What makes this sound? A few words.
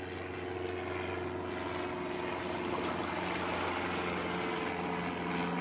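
propeller aircraft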